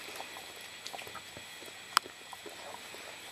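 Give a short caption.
Wet licking and mouthing by a mother dog and her young puppy: a soft continuous crackle of small smacks and clicks.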